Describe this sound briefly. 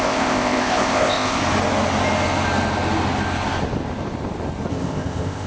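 Steady low mechanical hum with a loud rushing noise over it.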